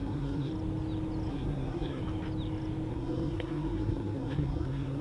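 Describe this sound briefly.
Outdoor ambience: a steady low hum with one constant tone.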